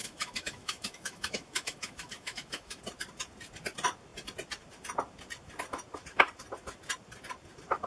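Knife chopping chives finely on a plastic chopping board: quick, regular taps of the blade on the board, about five a second, with a few louder taps in the second half.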